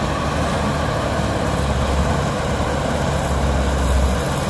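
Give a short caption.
Diesel engine of a tracked excavator running steadily with a low rumble while it loads a dump truck with soil. Its loudness swells and eases a little over the dig-and-dump cycle.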